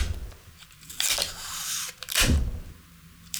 Sound effects > Objects / House appliances
Tape Pull Rip
Pulling and ripping pieces of office tape. Use how you'd like. Recorded on Zoom H6 and Rode Audio Technica Shotgun Mic.
ripping, pull, office, pulling